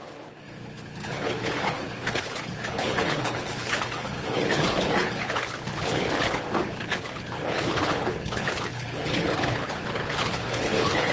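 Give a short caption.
Empty aluminium drink cans clattering and rattling continuously as they are pushed by hand into a metal chute, a dense stream of tinny knocks over a low steady hum.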